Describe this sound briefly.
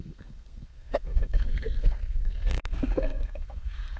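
Muffled underwater water noise from a camera held below a pond's surface: a low gurgling rumble that swells and fades, with a few sharp clicks or knocks.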